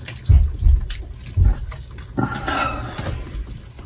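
A spoon scooping through wet chicken stew and gravy in a slow cooker's crock, with wet, dripping liquid sounds. There are a few dull thumps in the first two seconds and a louder wet stretch a little past the middle.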